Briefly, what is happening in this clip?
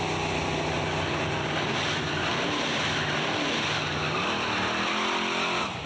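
Drag-race car engines at a strip.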